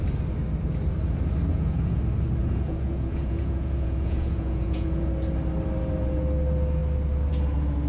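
City bus in motion, heard from inside: a steady low rumble of engine and road noise, with a faint whine that drifts lower in pitch midway and a few light rattles.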